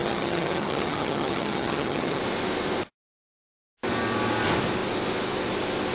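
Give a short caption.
Y83-300 hydraulic metal-chip briquetting press running.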